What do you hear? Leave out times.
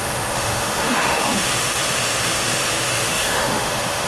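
Electric pet clippers running with a steady hum as they work through a cat's matted fur, with a few brief louder rasps along the way.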